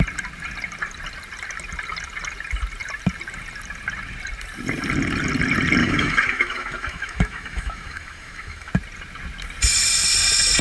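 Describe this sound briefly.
Underwater ambience heard through a camera housing on a rebreather dive: a faint watery hiss with scattered sharp clicks.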